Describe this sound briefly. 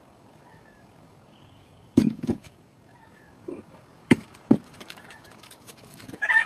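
Scattered clicks and metal knocks of hands and tools on a BMX bicycle's parts during assembly.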